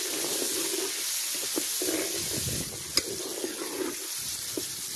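Sliced onions, green chillies and tomatoes sizzling in hot ghee in an aluminium pot, stirred with a metal slotted spoon that scrapes and clicks against the pot a few times. A gust of wind rumbles on the microphone about halfway through.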